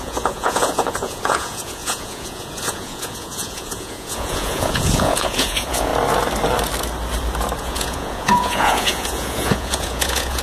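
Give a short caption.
Gloved hands working in a car's engine bay.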